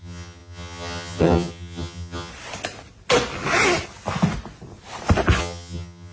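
Hands handling a linen-covered fabric storage box: several soft knocks and rustles, and a zipper drawn along the box's seam about halfway through.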